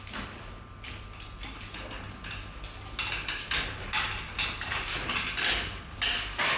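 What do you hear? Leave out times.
A wheelchair being pushed across a bare concrete floor: irregular rattles, knocks and footsteps over a steady low hum.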